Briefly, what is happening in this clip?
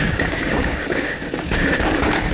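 Mountain bike rolling fast down a dirt trail: a continuous rumble of tyres over the ground with wind noise, easing briefly a few times.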